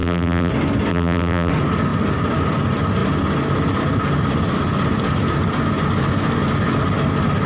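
Inboard engine of a wooden fishing boat running steadily while the boat is under way.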